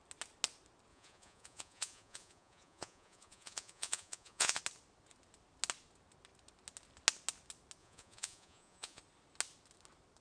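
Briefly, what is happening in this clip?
Open wood campfire crackling with sharp, irregular pops and snaps.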